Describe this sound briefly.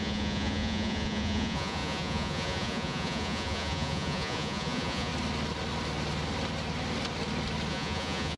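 Compact tractor engine running steadily under load while it mows long rough grass, with a strong steady hum.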